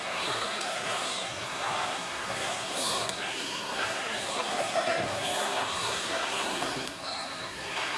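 A basketball bouncing on a gym court, with voices of players and spectators talking over one another in a large hall.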